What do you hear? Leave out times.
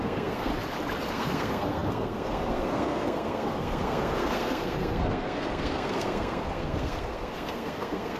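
River rapids: whitewater rushing and churning around a kayak in a steady, even roar.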